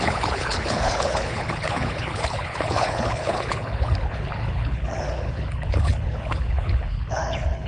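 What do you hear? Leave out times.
Footsteps crunching and rustling through dry field grass and brush, with many small irregular crackles, over a low rumble of wind on the microphone.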